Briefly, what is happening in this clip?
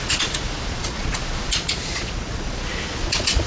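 Computer keyboard typing, quiet, in several short runs of keystrokes with pauses between them.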